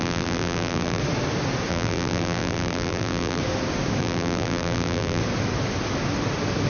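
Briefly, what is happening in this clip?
Steady rushing of falling water from an ornamental waterfall, an even hiss that does not change.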